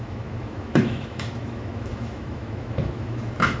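A few faint light clicks and taps from a rotary cutter and acrylic ruler being handled on a cutting mat: one about a second in and a sharper one near the end, over a faint steady low hum.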